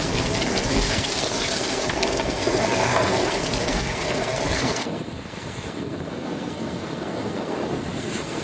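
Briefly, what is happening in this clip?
Water rushing and splashing past the hull of an IMOCA 60 ocean racing yacht under sail.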